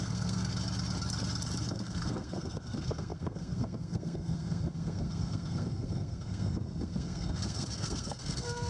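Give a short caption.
GMC 6500 grain truck's engine running.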